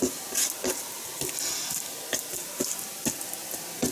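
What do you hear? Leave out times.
Fingers peeling apart sticky, flour-dusted pieces of raw chicken skin on a cutting board and dropping them into a small bowl.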